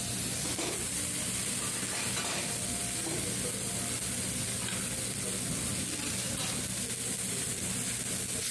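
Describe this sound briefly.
Seafood and rice sizzling steadily in a hot stone bowl (dolsot).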